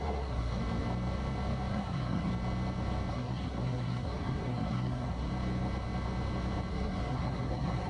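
Citroën Saxo rally car's engine running steadily while the car stands still, heard from inside the cabin.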